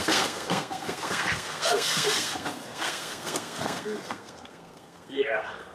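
Mylar water-powered blimp toy fed by a garden hose: a short hiss of water spray about two seconds in and scattered bumps and crinkles as the balloon knocks about on the grass, with wordless voice sounds and a short falling cry near the end.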